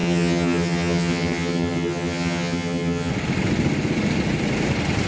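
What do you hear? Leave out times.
Heavy diesel engines idling, a loud steady rumble that holds without a break.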